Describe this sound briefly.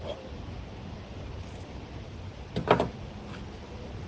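Soft clicks and taps of a small glass oil bottle and its cap being handled.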